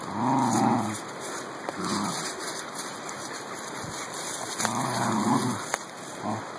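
Two small terriers growling in play during a tug-of-war over a stick: several low growls, the longest near the start and about four and a half seconds in, with short ones between.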